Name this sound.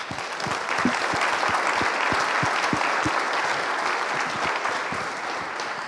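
applause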